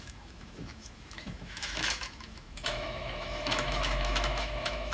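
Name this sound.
sewing machine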